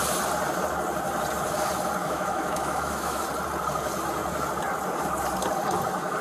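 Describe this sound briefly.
Patrol boat's engine idling steadily as the boat comes alongside another boat.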